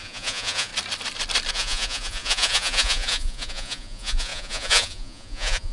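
Dried shredded potatoes poured from a cardboard carton into a metal pan of water: a dense rustling patter for about three seconds, followed by two short knocks.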